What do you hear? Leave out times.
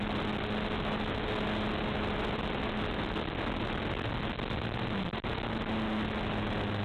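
Model airplane's motor running steadily in flight, a hum holding nearly one pitch under a heavy rush of wind noise, heard from a camera mounted on the plane.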